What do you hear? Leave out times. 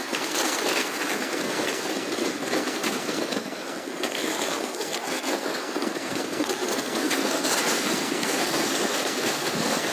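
Sled being pulled over snow by a dog: a continuous scraping, crunching noise with many small crackles.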